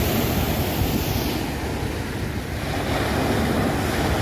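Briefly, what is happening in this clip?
Small waves breaking and washing up onto a sandy beach, a continuous surf wash.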